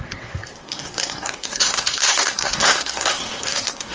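Foil wrapper of a Topps Chrome baseball card pack crinkling in the hands as it is opened, in quick crackly bursts that start about a second in and are loudest past the middle.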